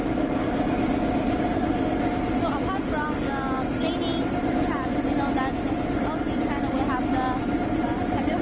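Driverless street sweeper running as it drives slowly forward, a steady mechanical hum with a constant tone in it.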